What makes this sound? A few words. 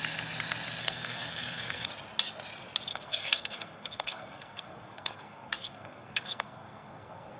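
cooking pot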